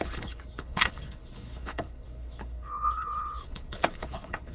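Scattered clicks, taps and rustles of objects being handled on a desk, the sharpest about a second in and again about four seconds in. A short, wavering whistle-like tone sounds for under a second about three seconds in.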